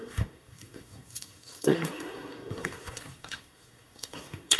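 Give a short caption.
Close-up eating sounds of fried chicken.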